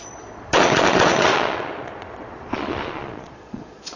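Two sudden bangs, each fading out in a long ringing tail: a loud one about three-quarters of a second in, and a weaker one about two seconds later.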